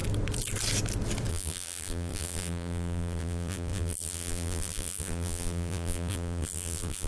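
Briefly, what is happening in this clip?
Onions being peeled by hand: irregular dry crackling and tearing of the papery skin.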